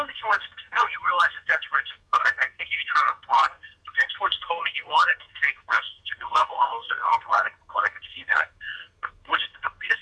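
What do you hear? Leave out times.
Speech only: a person's voice talking over a telephone line, narrow and thin in tone.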